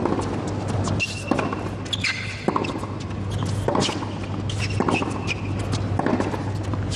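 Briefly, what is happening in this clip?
A long tennis rally on a hard court.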